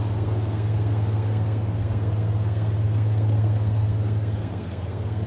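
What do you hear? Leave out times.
Grassland insects trilling, a steady, rapidly pulsing high-pitched chorus.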